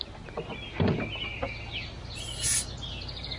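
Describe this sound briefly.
A few small clicks and knocks.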